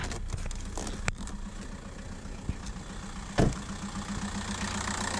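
VW Golf Mk5 1.9 TDI four-cylinder diesel engine idling steadily from a cold start. A single loud thump about three and a half seconds in, with a few lighter clicks before it.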